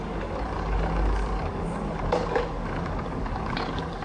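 Hands working a fan's plastic control-panel housing and speed knob into place: a few light plastic clicks and knocks, the sharpest a little over two seconds in, over a steady low background rumble.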